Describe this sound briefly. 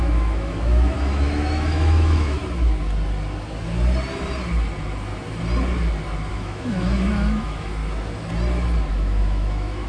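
Car engine revved repeatedly by pumping the accelerator pedal, heard from inside the cabin.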